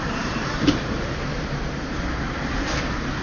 Flughafen Berlin-Tegel, Flughafen Tegel, Berlin, Deutschland - airport check in
queue for check in at Tegel Airport. A perfect choir piece, in fact.